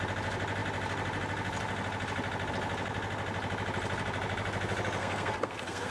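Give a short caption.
Sailboat's engine running steadily while the mainsail is hoisted by hand.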